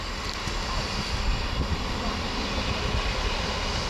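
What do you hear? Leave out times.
Class 158 diesel multiple unit approaching a station, its diesel engines giving a steady drone and rumble that grows slowly louder as it nears.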